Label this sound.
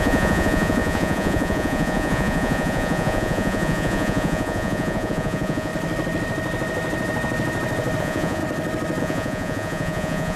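helicopter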